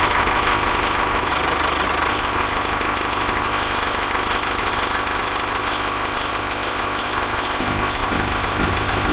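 A tractor engine running steadily.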